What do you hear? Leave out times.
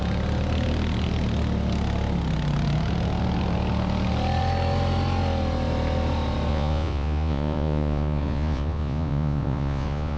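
Off-road vehicle engine running under load, its pitch rising and falling again and again as the throttle is opened and eased off.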